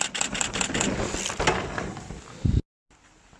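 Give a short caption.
Handling noise on a handheld camera's microphone.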